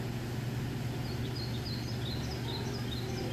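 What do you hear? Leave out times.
Steady low hum of indoor machinery, with two short runs of quick high chirps.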